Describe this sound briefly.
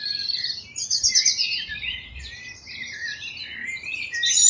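A busy chorus of small songbirds chirping and twittering over one another.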